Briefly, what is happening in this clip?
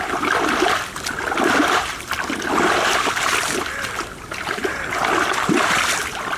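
Shallow muddy water splashing and sloshing irregularly as people wade through it and grope about with their hands to catch fish.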